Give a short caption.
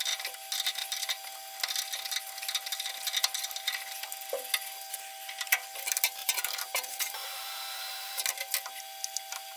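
Small metal lathe running with a steady whine while a threading die cuts a thread on a medium-carbon steel rod, giving irregular scraping and clicking.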